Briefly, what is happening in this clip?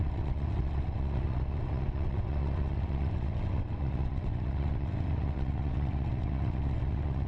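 V-twin cruiser motorcycle engine running steadily at road speed, with wind and road noise.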